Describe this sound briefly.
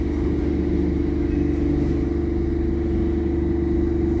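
Steady mechanical hum: a low rumble under an even, unchanging tone, with a few light knocks scattered through it.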